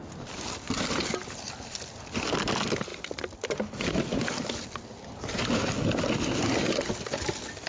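Hands rummaging through a recycling bin: dry leaves and plastic bags rustling and crackling, with bottles knocking and clinking among them. It stops abruptly near the end.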